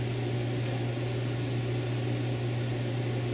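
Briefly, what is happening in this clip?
A steady low hum with an even hiss over it and nothing else: the room tone of a quiet indoor space.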